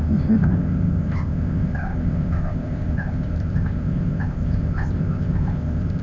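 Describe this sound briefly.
Four-week-old cockapoo puppies whimpering and squeaking in short, high, scattered cries while they crowd and eat at a shared bowl.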